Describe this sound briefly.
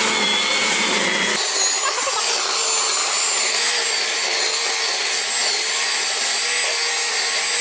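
Corded electric string trimmer running with a steady motor whine as it cuts tall grass.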